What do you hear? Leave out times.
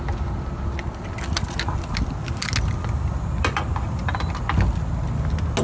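Keys jangling and sharp metallic clicks from a door lock and handle as a glass-paned door is unlocked and opened.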